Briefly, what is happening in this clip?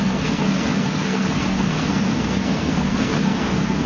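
A charter fishing boat running under way: a steady low engine hum under the continuous rush of its bow wave and wash along the hull.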